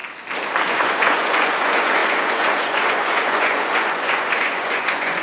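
Audience applauding: dense clapping from a large crowd that starts suddenly just after the start, holds steady, and begins to thin out near the end.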